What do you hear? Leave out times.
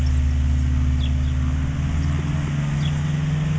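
Kolb Kolbra ultralight's engine and propeller running as it taxis.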